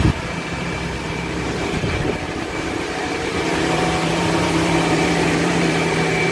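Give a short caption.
Mitsubishi Lancer running in gear on a hoist with its front wheels spinning freely, a steady drone and whine from the engine, drivetrain and wheel hub that rises and falls with wheel speed, as a suspected worn front wheel bearing is checked.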